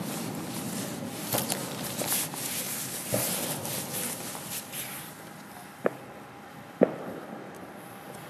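Fireworks display: the rumble of a burst fades out with a few scattered pops, then two sharp bangs about a second apart.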